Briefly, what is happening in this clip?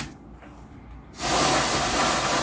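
Aerosol can of L'Oréal Colorista temporary spray hair colour spraying in two bursts.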